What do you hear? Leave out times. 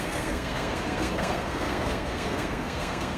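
New York City subway train pulling out of an underground station.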